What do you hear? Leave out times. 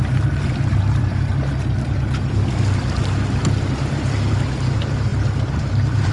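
A small fishing boat's outboard motor running steadily with a low rumble.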